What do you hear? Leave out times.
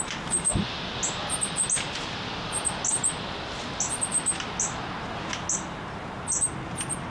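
Northern cardinal nestlings peeping.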